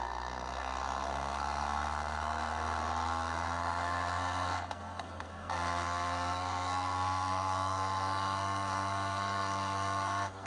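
Two-stroke motorized bicycle engine accelerating hard, its pitch climbing steadily for about five seconds. It eases off for a moment, then holds at high revs before dropping back near the end.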